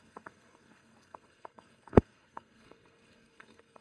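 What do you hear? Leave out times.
A metal spoon clinks and knocks against a pot of simmering milkfish stew a few times while scooping.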